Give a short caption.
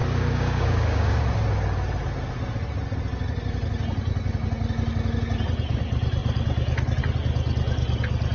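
Bandit ZT1844 tracked stump grinder's engine running as the machine is driven up onto a trailer.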